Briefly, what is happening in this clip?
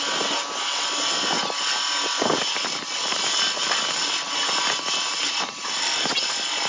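Wood lathe running while a hand-held turning tool cuts into a spinning blank of bamboo chopsticks set in epoxy resin. A steady motor hum sits under the hiss of the cut.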